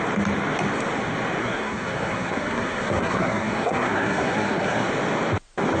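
Steady, even background noise of a large hall with a seated audience, with a few faint clicks, cutting off abruptly near the end.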